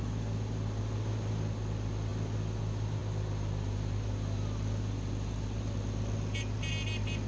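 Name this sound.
vehicle engine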